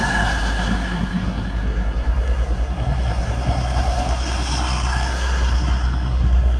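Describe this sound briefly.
Grand Central Class 180 diesel multiple unit pulling out under power close by.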